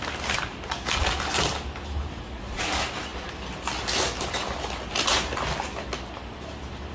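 Brown paper grocery bags rustling and crinkling as they are handled and set down on a table, in short scattered bursts. Two sharp clacks near the end.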